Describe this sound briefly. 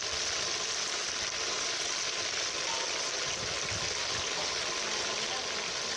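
Whole snakehead fish and crabs deep-frying in hot oil in a steel wok: a loud, steady sizzle of bubbling oil.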